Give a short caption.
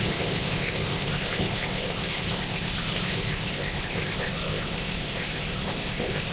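Water running steadily from a tap, filling a bath, with a low steady hum underneath.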